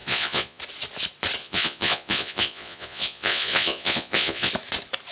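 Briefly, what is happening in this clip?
A deck of tarot cards being shuffled by hand.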